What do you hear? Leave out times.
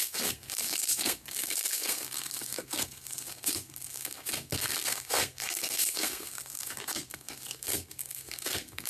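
Sticky crunchy slime packed with foam beads being stretched and squeezed by hand: dense, irregular crackling and popping.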